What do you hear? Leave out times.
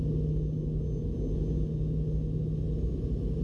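Fokker 70's rear-mounted Rolls-Royce Tay turbofan, heard from the cabin window right beside it during the descent, together with airflow over the fuselage: a loud, steady low drone.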